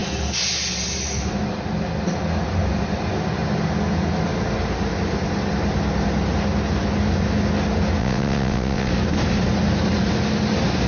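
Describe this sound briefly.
Inside a Kanto Railway Joso Line diesel railcar.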